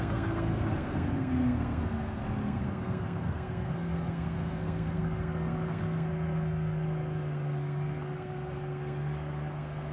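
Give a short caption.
Interior sound of an Alexander Dennis Enviro200 single-decker bus's Euro 5 diesel engine and Allison automatic gearbox under way.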